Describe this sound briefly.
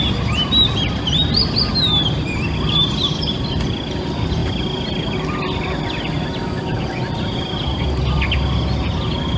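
Small birds twittering in three short bouts of quick, high, falling chirps over steady low background noise.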